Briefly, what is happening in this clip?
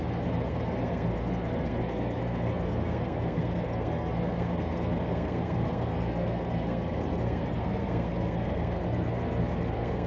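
Room air conditioner running: a steady whoosh with a low hum underneath, unchanging throughout.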